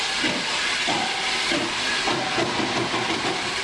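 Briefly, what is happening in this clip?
Hunslet Austerity 0-6-0 saddle tank steam locomotive pulling a passenger train away, with a steady hiss of steam.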